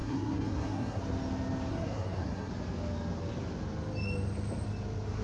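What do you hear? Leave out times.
Lower-deck interior sound of an Alexander ALX400 double-decker bus under way.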